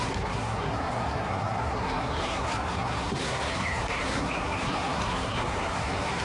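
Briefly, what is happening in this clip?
Hands digging through loose compost to lift new potatoes, the soil rustling and crumbling over a steady background hiss.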